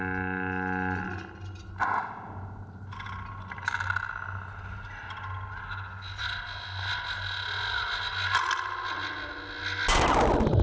Mega Bridge, Bangkok cable tensioning